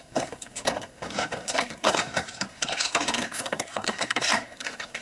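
Dog-door flap cut from a camper's ribbed metal siding, rattling and clicking against its frame as a hand pushes through it from inside: a quick, irregular run of sharp clicks.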